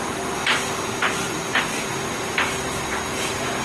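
Chalk tapping and clicking against a chalkboard as a hexagon is drawn line by line: about six short, sharp taps at uneven intervals, one as each stroke starts.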